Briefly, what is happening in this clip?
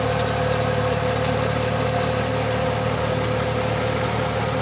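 Engine of a small cage-wheeled paddy tractor running steadily as it pulls a harrow through a flooded rice field, growing gradually fainter as it moves away.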